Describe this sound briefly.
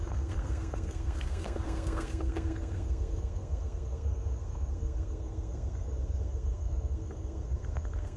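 Footsteps of a hiker walking along a sandy, leaf-strewn trail.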